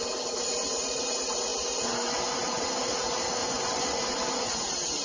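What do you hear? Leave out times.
Electric stand mixer running, its motor humming steadily as the dough hook turns a wet egg and honey mixture in a stainless steel bowl.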